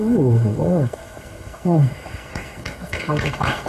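Short sliding vocal exclamations, then a few people clapping unevenly from about two and a half seconds in.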